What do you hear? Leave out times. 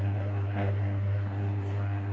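A pot of bottle gourd and sardines simmering uncovered on a gas stove, a steady bubbling hiss under a loud, even low hum, with a few light clicks.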